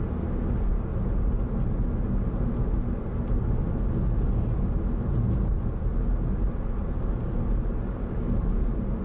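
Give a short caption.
Steady road noise heard inside the cabin of a car cruising at an even speed: tyre and engine noise, low and unchanging.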